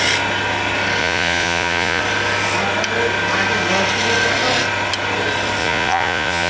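Wood lathe running while a hand-held turning tool cuts a spinning wooden spindle: a steady scraping, rubbing hiss of steel on wood over the lathe's steady hum, with one short knock about six seconds in.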